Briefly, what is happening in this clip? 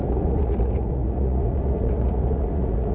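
A moving e-bike heard through an action camera's microphone.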